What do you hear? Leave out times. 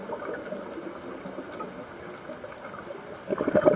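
Scuba diver breathing through a regulator underwater.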